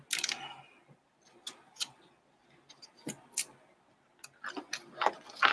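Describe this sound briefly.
Trading cards and their packaging being handled, heard as a scatter of faint clicks and taps.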